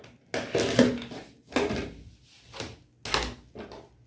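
Rotary cutter rolling along the edge of an acrylic ruler, slicing through fabric on a cutting mat: one scraping stroke about a second long, then a few shorter scrapes and a dull knock as the ruler and cutter are shifted on the mat.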